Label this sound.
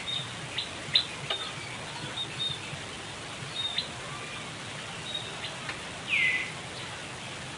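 birds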